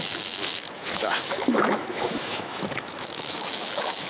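Fly reel being wound in, with line coming back in: an intermittent zipping, ratcheting sound.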